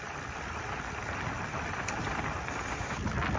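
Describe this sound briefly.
Engwe Engine X fat-tyre e-bike on the move: knobby fat tyres rolling on asphalt.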